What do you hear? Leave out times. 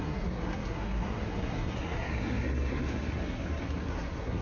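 Steady street traffic noise.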